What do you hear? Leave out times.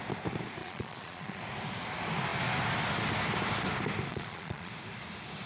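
Distant aerial fireworks bursting: an irregular, rapid run of bangs and crackles over a continuous background noise that swells and fades.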